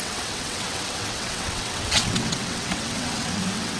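Steady outdoor background hiss, with one short faint click about two seconds in.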